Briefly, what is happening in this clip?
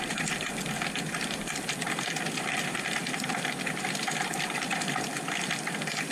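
Underwater crackle of many irregular sharp clicks from snapping shrimp on the bottom, heard through a GoPro's waterproof housing.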